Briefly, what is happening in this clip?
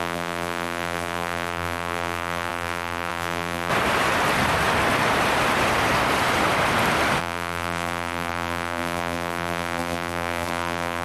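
River water rushing steadily through rocky shallows and over a low weir.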